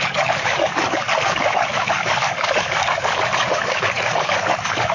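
Shallow muddy water splashing and churning as a hand scrubs a plastic toy figure in it: a fast, continuous patter of small splashes that starts just after the beginning.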